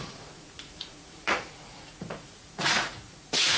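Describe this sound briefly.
Paintbrush working a canvas: about a dozen quick swishes and slaps at an irregular pace.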